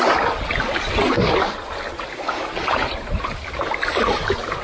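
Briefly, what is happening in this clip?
Canoe paddling.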